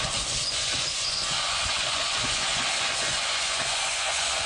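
Compressed-air blow gun blasting a steady hiss into the top of a Weka core drill motor's housing under a rag, blowing out degreaser and dust to dry the motor.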